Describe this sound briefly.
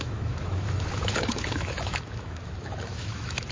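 Hands crumbling and squeezing dry, gritty clay chunks into a basin of water: continuous gritty crackling and crumbling mixed with wet sloshing and squishing of the mud, over a steady low rumble.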